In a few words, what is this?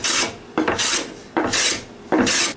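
hand plane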